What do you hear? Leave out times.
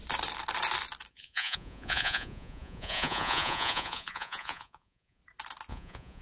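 Plastic candy wrappers being torn and crinkled open, a crackly rustle with sharp clicks coming in irregular spells and short pauses between them.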